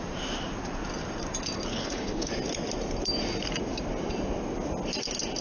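Metal climbing gear clinking: carabiners and a cam's sling rattling against each other as a cam is placed in a crack and a quickdraw is handled. A scatter of sharp clicks, with the loudest cluster about four and a half seconds in.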